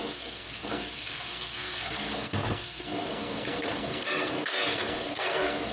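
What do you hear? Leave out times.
Salted cutlassfish pieces frying in hot oil in a frying pan.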